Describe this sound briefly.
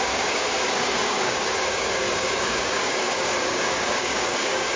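Handheld hair dryer blowing steadily while drying wet hair: an even rush of air with a faint steady motor whine.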